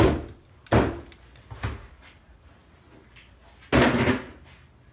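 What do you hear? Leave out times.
Black plastic tubs being lifted out of a worm bin and set down: about a dozen irregular thunks and knocks.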